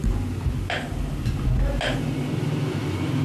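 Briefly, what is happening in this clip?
Thick whipped ice-cream mixture being poured from a glass bowl into a glass dish.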